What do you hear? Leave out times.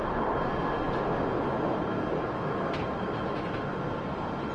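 Boeing 737-800 jet engines on its takeoff run: a steady whine of the fans.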